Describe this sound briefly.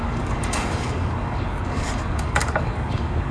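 Pet budgies moving about: scattered small clicks, taps and scratches, with a few short rustling bursts, over a low steady hum. No chirping stands out.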